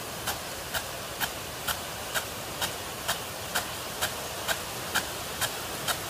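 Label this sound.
rain gun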